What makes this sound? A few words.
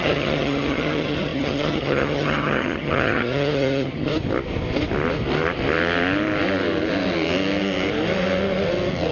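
dirt bike engine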